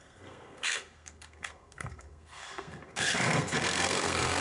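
A few light metal clicks as the lag bolt and washer are handled, then about three seconds in a cordless impact driver runs loud and steady, driving a lag bolt through the lift's metal upper arm into the wood framing.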